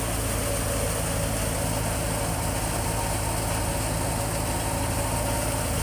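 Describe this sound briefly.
Belt-driven wheat thresher running steadily during threshing, a continuous mechanical drone with a constant low hum.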